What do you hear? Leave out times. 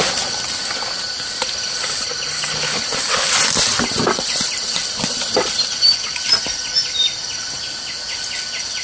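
Footsteps crunching through dry bamboo leaf litter and brushing past undergrowth, in several short bursts, over a steady high drone of insects.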